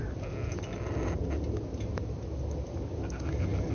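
Outdoor background noise: a steady low rumble with a few faint clicks.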